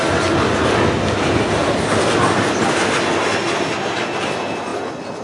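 The last cars of a mixed freight train rolling past, steel wheels clattering over the rail joints and the cars rattling. The sound fades steadily over the last two seconds as the end of the train moves away.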